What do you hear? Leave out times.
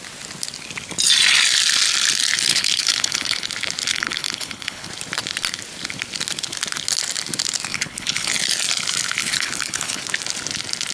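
Eggs frying in a small skillet over a campfire. A couple of sharp taps as the egg is cracked.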